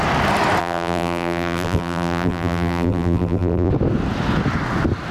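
Wind rushing over the microphone, with a car passing on the road alongside, loudest in the first two seconds and dropping off sharply after.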